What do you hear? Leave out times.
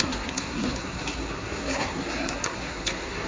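A person eating noodles, slurping and chewing, with scattered light clicks of wooden chopsticks against a clay pot.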